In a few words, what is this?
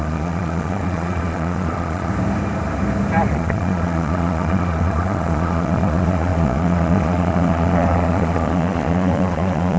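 diesel locomotive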